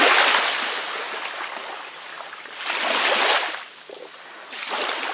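Sea waves washing in, the surf noise swelling and fading several times.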